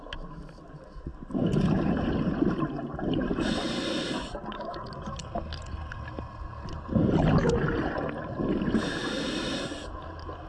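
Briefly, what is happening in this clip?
Scuba diver breathing through a regulator underwater. Each breath is a short hiss on the inhale.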